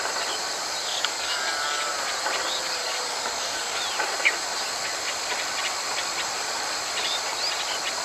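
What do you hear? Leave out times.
Steady high-pitched chorus of insects.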